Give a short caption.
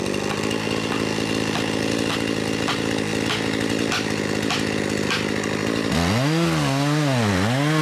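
Chainsaw cutting into Japanese cedar.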